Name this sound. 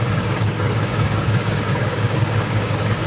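bird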